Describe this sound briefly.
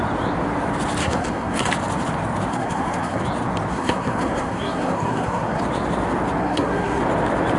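Light clicks and taps of a brush working paint in a watercolour palette.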